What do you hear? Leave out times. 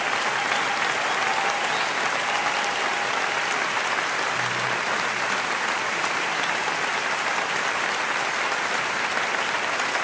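Sustained applause from an audience, many hands clapping at an even level.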